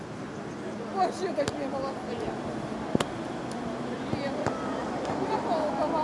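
People's voices calling across the court, with three sharp slaps about a second and a half apart, the middle one loudest: hands striking a beach volleyball in play.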